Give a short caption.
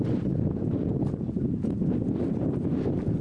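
Wind buffeting the camcorder's microphone: a loud, steady low rumble.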